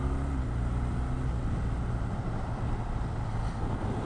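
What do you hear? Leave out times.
BMW R12nineT's air/oil-cooled boxer twin running steadily at road speed, under wind and road noise.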